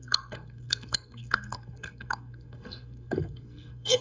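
Small toys being handled close to the microphone: a string of irregular small clicks and soft rustles, with a duller thump about three seconds in.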